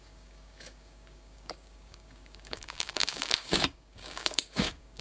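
Glossy glitter slime pressed and poked by fingers right by a microphone, giving a dense run of crackling pops that starts about halfway through. Before that, only a few faint isolated pops while the stretched slime sags and settles.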